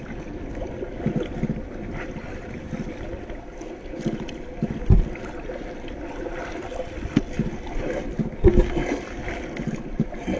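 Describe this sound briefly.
Small waves lapping and sloshing against a large floating board at sea, rising and falling unevenly.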